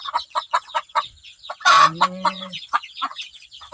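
Newly hatched chicks peeping in a quick, steady run of short high calls around their mother hen. About two seconds in, an adult chicken gives one louder, lower call.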